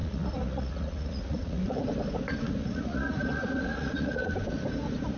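Chickens: a rooster crows once, a long held note about three seconds in, over scattered soft clucks and a steady low background rumble.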